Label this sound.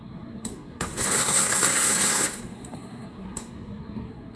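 welder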